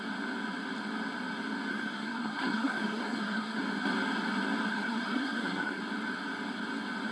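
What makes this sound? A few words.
drone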